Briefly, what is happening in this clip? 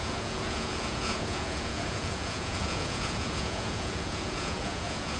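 Steady wind and water noise on the open deck of a moving Staten Island Ferry: loud, even rushing with low buffeting on the microphone.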